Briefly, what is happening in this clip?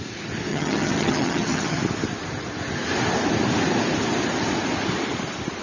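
Storm surf on the Black Sea breaking and washing up over a pebble shore.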